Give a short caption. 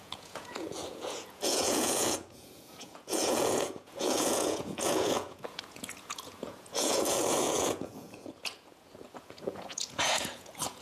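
Loud slurping of noodles in a sour-spicy broth.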